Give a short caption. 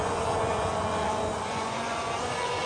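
Multiplex Minimag RC plane's electric brushless motor and propeller whining in flight, the pitch shifting up and down over a steady hiss.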